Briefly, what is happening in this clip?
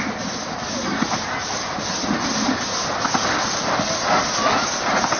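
A 15-inch gauge miniature railway train passing close by.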